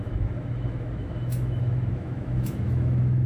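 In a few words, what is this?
scissors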